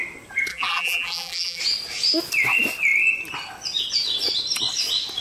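Birds chirping in rapid series of short, high, falling notes, with a few sharp clicks among them.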